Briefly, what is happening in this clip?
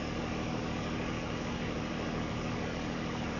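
John Deere 1023E compact tractor's three-cylinder diesel engine running steadily at idle.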